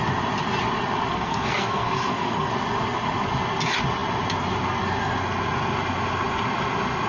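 Metal spatula stirring a thick stew in a wok, clicking against the pan a few times, once about one and a half seconds in and a quick cluster just before the middle, over a steady noisy hum.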